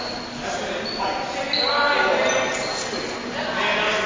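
Voices talking and calling out in an echoing gymnasium, with several short, high squeaks of sneakers on the hardwood court.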